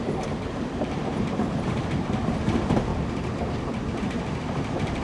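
Passenger train running along the rails, heard from on board: a steady rumble with irregular clicks of the wheels passing over rail joints.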